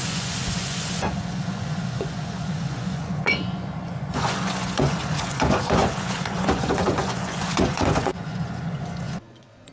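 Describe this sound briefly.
Chicken drumsticks sizzling loudly in a frying pan.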